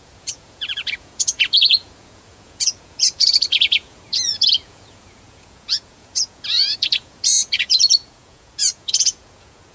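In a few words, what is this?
black-capped vireo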